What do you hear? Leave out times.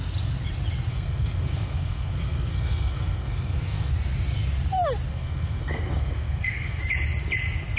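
Outdoor insect chorus: a steady high-pitched insect drone over a low rumble.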